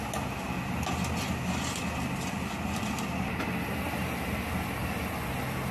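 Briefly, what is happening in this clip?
A plastic ladle clicking a few times against an aluminium cooking pot.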